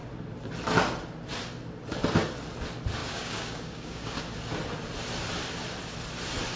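Plastic bubble-wrap packaging rustling and crinkling as it is pulled off a cabinet, with two sharp knocks about a half and two seconds in.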